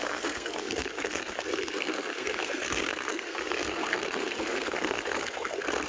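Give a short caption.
Steady, unbroken sound of rushing water, like heavy rain.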